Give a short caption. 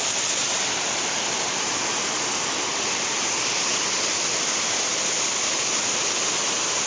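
Water pouring over a low weir and churning into white water below: a steady rushing noise.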